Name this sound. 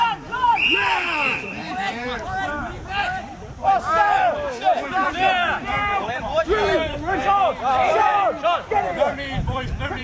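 referee whistle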